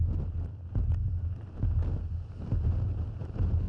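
Cyclone-force wind buffeting the microphone in strong gusts, a loud, surging low rumble. The sound breaks off briefly just before the end.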